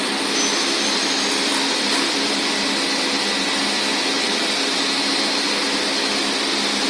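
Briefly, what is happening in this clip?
Steady drone of factory machinery: an even whir and hiss with a low hum underneath, unchanging throughout.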